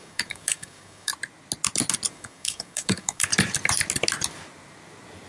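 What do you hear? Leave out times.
Computer keyboard keys clicking as someone types, in uneven bursts of quick keystrokes with short pauses between them.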